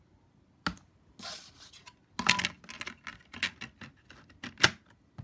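Plastic DVD case being handled: a disc is pressed onto the case's centre hub and the case is clicked shut, giving a run of sharp plastic clicks and short scrapes that starts about half a second in, with the loudest snap near the end.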